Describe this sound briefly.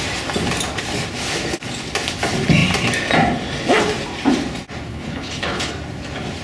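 Rustling and clinking of climbing-harness webbing straps and metal buckles being handled and fastened, with scattered sharp clicks.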